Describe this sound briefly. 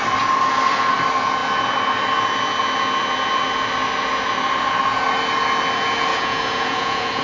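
Hot-air rework gun blowing steadily, a whirring hiss with a steady whine, heating the tablet's charging-port board to melt the solder while a new micro USB port is seated.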